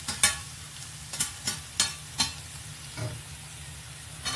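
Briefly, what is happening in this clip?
Frying in a stainless steel sauté pan as shredded beef goes onto the onions.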